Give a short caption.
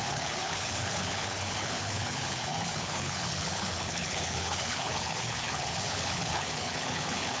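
Several compact demolition-derby cars' engines running together, revving and dropping back as the cars push and shove against one another, with a few bangs of cars hitting.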